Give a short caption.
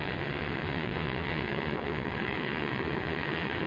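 A freight train of railroad tank cars rolling past close by: a steady, loud rumble of steel wheels on the rails, with occasional wheel clicks.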